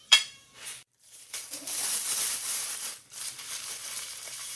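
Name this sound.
pouring seeds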